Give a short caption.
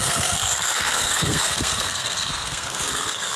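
A 1/18-scale RC monster truck's 380 brushed electric motor whining as it drives over gravel and asphalt.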